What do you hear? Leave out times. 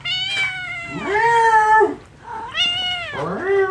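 Domestic cat meowing again and again.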